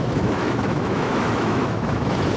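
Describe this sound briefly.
A boat's outboard motor running steadily at speed.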